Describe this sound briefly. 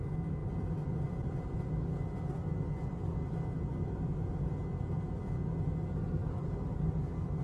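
Steady low machine hum that does not change.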